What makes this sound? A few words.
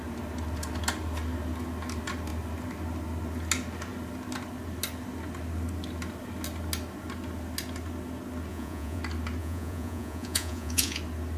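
small parts handling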